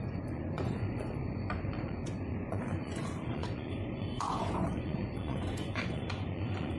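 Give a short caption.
Metal ladle stirring a thick curry in a large metal pan, scraping and knocking against the pan now and then.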